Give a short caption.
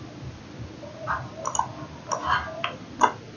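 Computer mouse buttons clicking: a handful of short, sharp clicks spaced irregularly, some in quick pairs.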